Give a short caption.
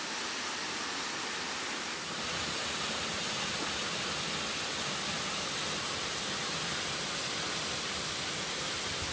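Waterfall rushing.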